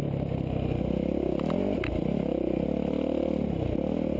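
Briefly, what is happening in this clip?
Dirt bike engine being ridden hard, its pitch rising and falling again and again as the throttle is worked, with clatter from the bike over rough ground.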